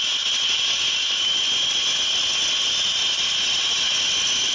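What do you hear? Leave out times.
3D-printed plastic gear train, a five-stage step-up driven by an electric motor, spinning at high speed with a loud, high-pitched whine and hiss that drifts slightly upward in pitch.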